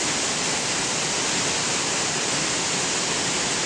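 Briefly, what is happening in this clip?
Waterfall pouring down stepped rock ledges: a loud, steady rush of falling water.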